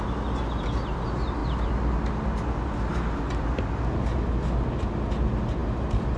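Steady low rumble of outdoor background noise with scattered light clicks and taps, fitting valve core removal tools being worked on the service valves.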